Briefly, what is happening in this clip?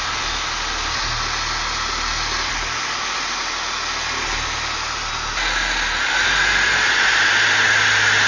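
Wire cup brush spun by a power tool, scouring rust off a cast-iron meat grinder body: a steady motor whine with a scratchy scrubbing hiss. Its pitch and loudness change abruptly several times as the brush moves over the metal.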